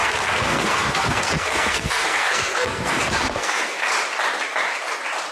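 Audience applauding: a dense patter of many hands clapping that thins out and fades away near the end.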